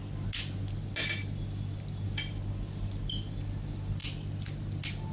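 Scattered sharp clicks and light knocks, about seven in all at uneven intervals, from a ratcheting screwdriver handle's plastic and metal parts as it is turned over in the hands. A faint steady low hum lies under them.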